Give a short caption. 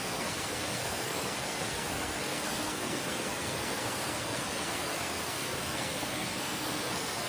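Waterfall rushing steadily: a dense, even noise of falling water that holds unchanged throughout.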